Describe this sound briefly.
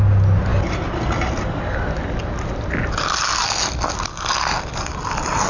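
A person eating close to the microphone: crunchy bites and chewing.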